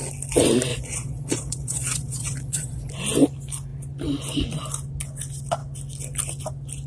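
Spicy hot chips being bitten and chewed close to the microphone: irregular crisp crunches, some louder than others, over a steady low hum.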